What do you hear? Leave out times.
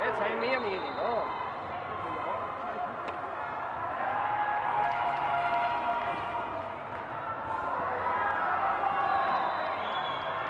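Many children's voices shouting and calling at once across an open football pitch during youth matches, with a few sharp knocks.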